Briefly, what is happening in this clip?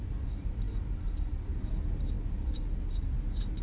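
Light, irregular metallic clicks and ticks as a coax F-connector is screwed by hand onto the threaded port of a metal satellite splitter, over a low steady background rumble.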